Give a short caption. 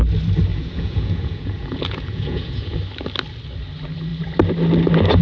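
Water rushing and splashing against the hull of a Laser sailing dinghy heeled hard in rough, windy water.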